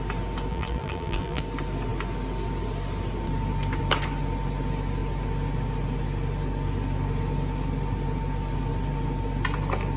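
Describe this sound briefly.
Steady mechanical hum with a thin high whine, like a fan or extractor running, broken by a few sharp clicks and knocks as the clamped mould is handled and opened.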